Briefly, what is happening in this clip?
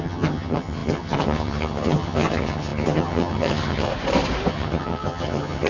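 Field sound from a youth football match.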